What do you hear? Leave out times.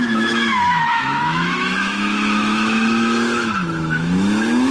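BMW E30 doing a smoky burnout: the engine is held at high revs while the rear tyres squeal in a wavering pitch.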